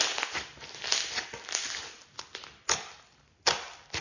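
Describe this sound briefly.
Glossy slime being squeezed, pressed and stretched by hand.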